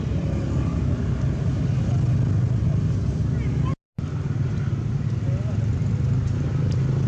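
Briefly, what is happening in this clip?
Steady low outdoor background rumble with faint, indistinct voices.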